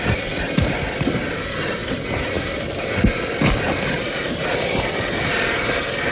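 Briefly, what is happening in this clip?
Traxxas TRX-4 Sport RC crawler's electric motor and gear drive whining as it crawls over rock, the pitch gliding up and down with the throttle. A handful of sharp knocks of tyres and chassis against stone come through.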